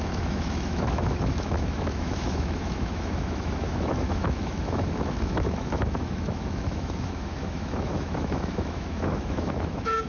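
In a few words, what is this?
diesel locomotive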